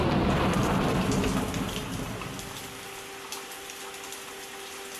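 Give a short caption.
Thunderstorm: rain falling.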